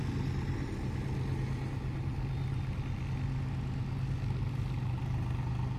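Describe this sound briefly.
John Deere 5036D tractor's three-cylinder diesel engine running steadily at idle.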